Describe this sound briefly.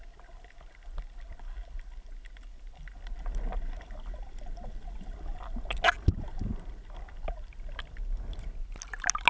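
Underwater sound picked up by a submerged camera: a steady, muffled low rumble of moving water with faint gurgles.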